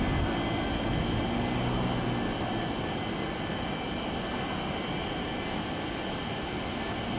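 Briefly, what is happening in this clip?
McDonnell Douglas MD-83's two rear-mounted Pratt & Whitney JT8D turbofan engines running at low power as the jet taxis: a steady jet whine over a low, uneven rumble.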